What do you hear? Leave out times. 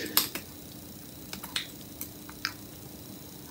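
About half a dozen faint, irregularly spaced clicks and ticks of a half-diamond lock pick and tension tool working the pins inside an Abus 65/50 brass padlock during picking.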